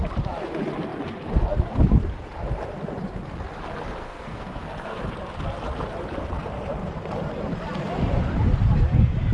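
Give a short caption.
Wind buffeting the microphone in uneven gusts over a steady wash of sea water on a shallow reef edge.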